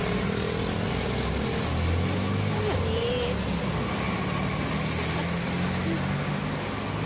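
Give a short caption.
Street traffic.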